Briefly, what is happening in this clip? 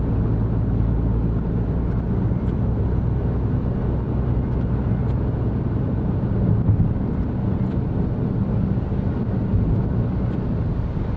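Honda N-BOX Custom kei car cruising at steady highway speed, heard from inside the cabin: the 660 cc intercooled turbo engine hums low and even under steady road and tyre noise.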